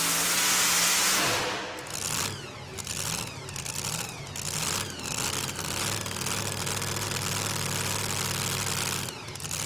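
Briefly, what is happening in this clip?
Engine of a pulling vehicle revving up and held at high revs for a pull, loud and steady.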